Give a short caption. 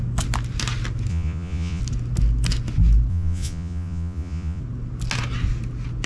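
Plastic spiral springs being stretched and handled on a wooden tabletop: scattered light clicks and taps.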